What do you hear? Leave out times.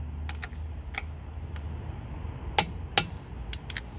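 Steel lug nuts clicking and clinking as they are threaded onto the wheel studs by hand.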